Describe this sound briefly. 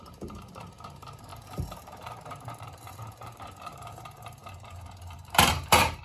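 Toy mail van rolling across a wooden board, its wheels and gearing whirring with a fine, even ticking.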